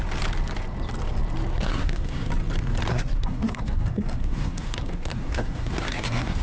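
A newspaper-and-wood kindling fire in a barrel stove's firebox, crackling and rustling, with scattered irregular snaps and knocks as the split wood is handled, over a steady low rumble.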